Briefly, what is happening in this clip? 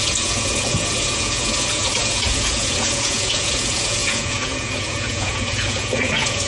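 Kitchen sink faucet running steadily while hands are washed under it, with a few small splashes and knocks.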